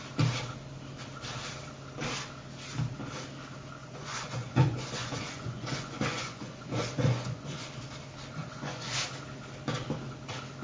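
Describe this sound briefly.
Hands braiding soft bread dough on a wooden cutting board: irregular soft taps, knocks and slaps as the strands are lifted, crossed and pressed down.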